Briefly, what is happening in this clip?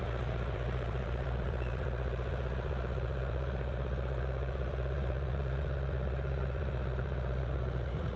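Massey Ferguson 35 tractor engine running steadily under load while pulling a four-furrow plough through the soil.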